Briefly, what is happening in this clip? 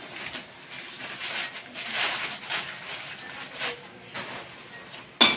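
Ceramic plates clinking and clattering as they are unpacked and set down on a stack, with crumpled newspaper wrapping rustling between them.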